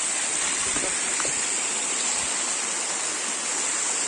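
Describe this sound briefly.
Mountain stream rushing over rocks: a steady noise of running water that grows gradually louder.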